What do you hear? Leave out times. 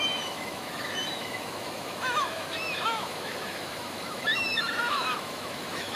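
Birds calling: short honking calls that rise and fall in pitch, coming in small groups several times, over a low steady background rumble.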